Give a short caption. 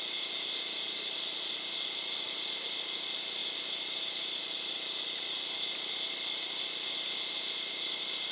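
A steady, high-pitched night chorus of insects such as crickets or katydids, holding at an even level without a break.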